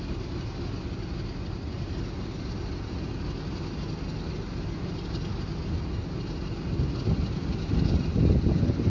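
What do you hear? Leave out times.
Class 50 diesel locomotives' English Electric V16 engines running with a deep rumble as the loco-hauled train crawls slowly through the station.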